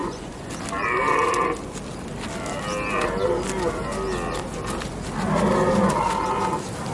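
Red deer stag roaring in the rut: three long, deep calls a couple of seconds apart, the rutting roar with which a stag holds his harem and warns off rivals.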